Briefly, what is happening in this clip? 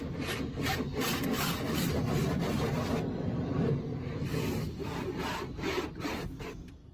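A car being scrubbed by hand.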